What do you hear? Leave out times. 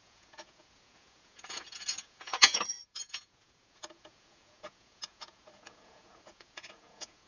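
Small steel gearbox parts of a Gilera Sport 150 clinking and clicking against each other and the aluminium crankcase as they are handled and fitted.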